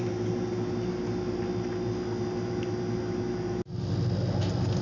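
Steady background hum with a faint steady tone and a few faint clicks. It cuts out abruptly near the end, then a louder steady hiss comes in.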